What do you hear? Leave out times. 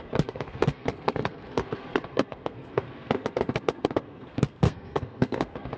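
Fireworks display in a dense barrage.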